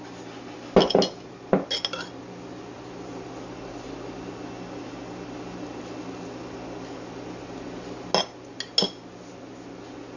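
A metal spoon clinking against a relish jar and plate as relish is scooped out and spooned onto food: a cluster of clinks about a second in and two or three more past the middle, over a steady low hum.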